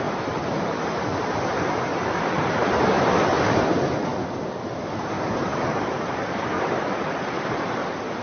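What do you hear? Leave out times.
Wind and small waves lapping at the lake shore.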